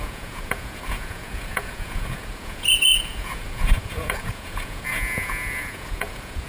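Sharp knocks and clicks, a second or two apart, as two people walk carrying a wooden timber frame along a dirt path, with a short high chirp a little after the middle.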